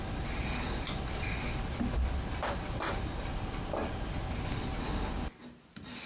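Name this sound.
shaping tool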